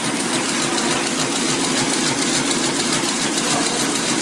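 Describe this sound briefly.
A Roland 704 four-colour sheetfed offset printing press running at speed: a loud, steady, fast mechanical clatter over a constant hum.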